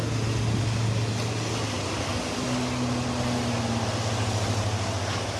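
Outboard motor of a center-console fishing boat running past at cruising speed: a steady low drone that dips briefly a little over one and a half seconds in.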